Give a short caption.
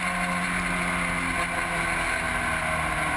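A car's engine driven hard around a race track, its pitch climbing and dropping again and again through gear changes and lifts for corners. It sits under heavy steady wind and road noise from a camera mounted low near the road surface.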